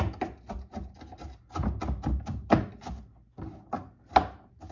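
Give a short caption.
Kitchen knife chopping an onion on a cutting board.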